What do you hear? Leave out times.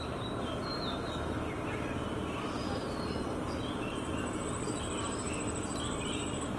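Outdoor ambience of birds chirping over a steady low rumble.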